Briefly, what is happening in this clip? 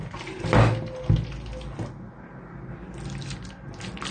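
Soft handling noises of scattered light clicks and knocks.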